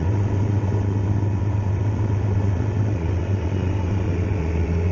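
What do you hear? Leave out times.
Triumph Tiger Explorer XRx's three-cylinder engine running steadily at road speed with a low drone.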